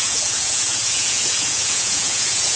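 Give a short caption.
Wet urad dal sizzling in hot oil in an iron kadhai as it is stirred with a slotted metal spatula.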